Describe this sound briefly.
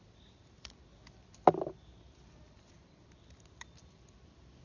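Chanterelle mushrooms dropped into a clear plastic box, knocking on the plastic.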